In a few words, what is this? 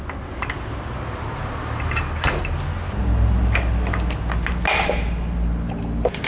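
metal parts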